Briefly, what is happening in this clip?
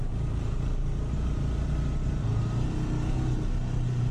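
Motorcycle engine running steadily at low road speed on a rough dirt track, an even drone with no pauses.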